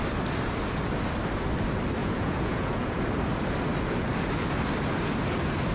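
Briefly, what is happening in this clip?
Whitewater rapids rushing around an open canoe.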